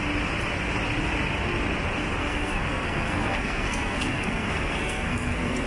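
Steady street traffic noise: vehicle engines humming and tyres on the road, with no single sharp event.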